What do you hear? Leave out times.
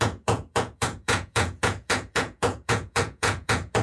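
Hammer riveting the lapped planking of a wooden dory.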